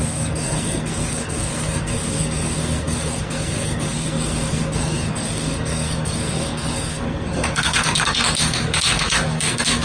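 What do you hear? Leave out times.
Aerosol spray can hissing steadily as finish is sprayed onto the cabinet's wooden rails.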